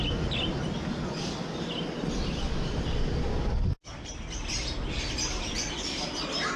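A low rumble with a few faint chirps, then a sudden break about halfway through, after which many small caged birds chirp and tweet in quick, overlapping calls.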